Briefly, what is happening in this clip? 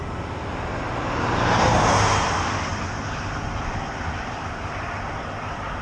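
Highway traffic passing by.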